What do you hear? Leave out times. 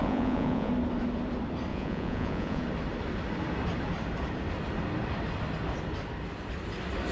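A freight train of open wagons running past close alongside on the next track, loud: a rolling rumble of wheels with clatter over the rail joints.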